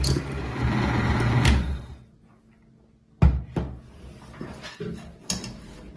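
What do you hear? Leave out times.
A spatula scraping and tapping around a glass bowl of whipped cream.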